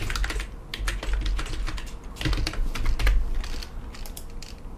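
Typing on a computer keyboard: quick runs of keystroke clicks, growing sparse in the last couple of seconds.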